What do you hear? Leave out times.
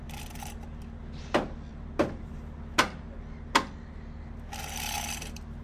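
Chain rattle and metal clanks from a funfair ride car being hung and fitted on a hand chain hoist.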